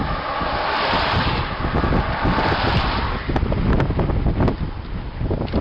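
Two cars passing close by in quick succession on a wet road, their tyres hissing in two swells that fade about three seconds in. Heavy wind buffeting on the microphone runs throughout and is loudest in the second half.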